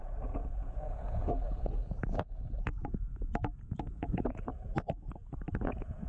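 Muffled underwater sound through a camera's waterproof housing: a steady low rumble with a rapid scatter of sharp clicks and knocks, most of them in the second half.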